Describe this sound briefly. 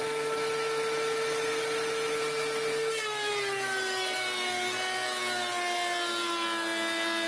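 DeWalt benchtop thickness planer switched on.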